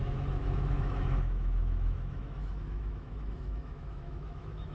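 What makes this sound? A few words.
truck engine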